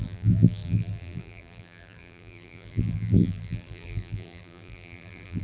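Small birds chirping faintly, with a few low, muffled thumps and rumbles about half a second in, again around two and a half seconds in and near the end.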